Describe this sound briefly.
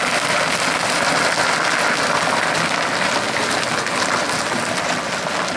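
Golf cart driving away: a steady crackling hiss from its tyres on the ground, fading gradually as it recedes.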